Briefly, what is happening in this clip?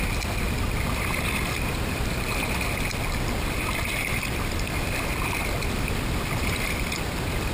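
Kayak paddle strokes.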